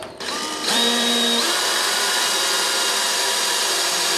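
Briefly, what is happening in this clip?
Power drill with a tile drill bit boring a screw hole through a wall tile.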